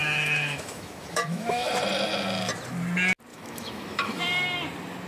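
Sheep bleating, several wavering calls overlapping one after another, with a sharp knock about one and a half seconds in.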